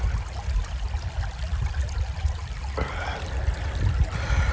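Shallow creek water trickling over stones, a steady wash of noise with a low rumble underneath.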